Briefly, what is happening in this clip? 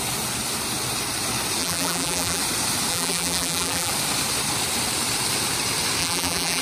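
Small waterfall splashing steadily as it pours over a rock ledge into a rocky creek bed.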